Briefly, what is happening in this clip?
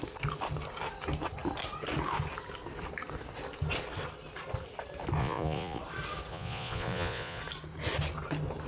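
Two people eating rice and curry by hand from steel plates: close-up chewing, crunching and mouth noises, with irregular short clicks as they eat.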